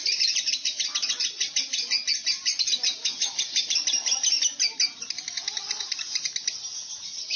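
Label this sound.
lovebird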